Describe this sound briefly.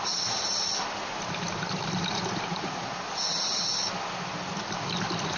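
Scuba diver breathing through a regulator underwater.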